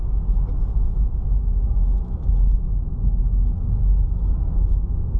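Steady low rumble of a 2018 Kia Forte S sedan driving at road speed, heard from inside the cabin: tyre, road and engine noise.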